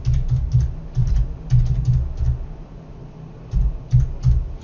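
Computer keyboard being typed on: quick runs of keystrokes with a pause of about a second midway.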